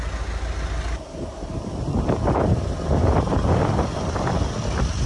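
Low rumble of wind buffeting a phone microphone. From about one and a half seconds in come irregular crackling and rustling of footsteps through leaf litter and undergrowth.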